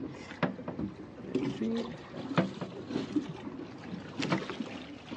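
Scattered knocks and clatter on a small fishing boat, about five sharp strikes, over a steady haze of wind and water.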